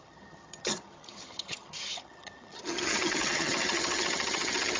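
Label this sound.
sewing machine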